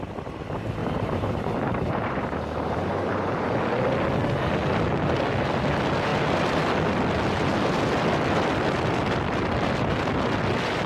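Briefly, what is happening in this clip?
Wind rushing over the handlebar-mounted camera's microphone as a Suzuki GSX-R600 inline-four sport bike is ridden at road speed, its engine running under the wind.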